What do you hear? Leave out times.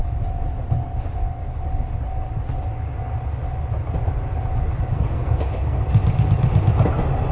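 A train approaching and passing.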